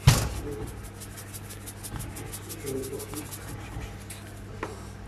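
A knock about a quarter second in, then a pepper mill grinding over a glass bowl, a faint dry scratchy crunching.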